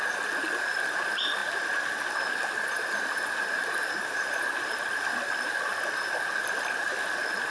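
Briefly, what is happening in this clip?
Night ambience of a flowing river, with insects singing one steady high note over it. The level jumps up and down abruptly several times.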